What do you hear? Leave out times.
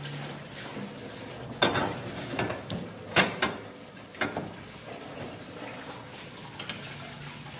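Irregular metallic clinks, knocks and scraping as a metal workpiece is laid on a miter saw's table and fence and the saw's screw-down hold-down clamp is tightened on it; the blade's motor is not running.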